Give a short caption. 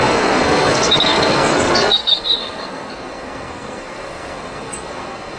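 Waterfall water rushing over rock ledges as a steady, loud noise.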